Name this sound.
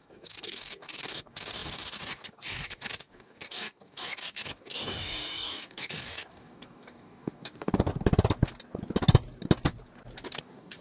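drill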